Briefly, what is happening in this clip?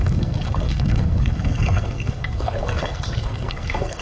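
Fishing reel being cranked to bring in a hooked fish.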